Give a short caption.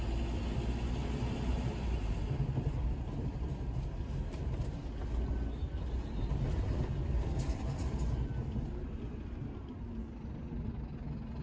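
Inside a Scania K230UB Omnilink single-deck bus underway.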